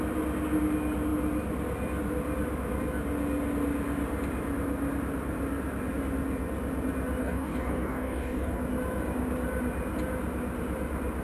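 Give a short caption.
Union Pacific GE AC44CW diesel-electric locomotives running under load as they move a loaded grain train across a steel bridge: a steady engine drone over the low rumble of the freight cars rolling on the rails.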